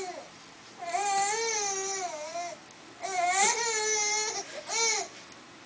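A baby's high-pitched vocal squeals, two of them long and drawn out with wavering pitch, between shorter ones.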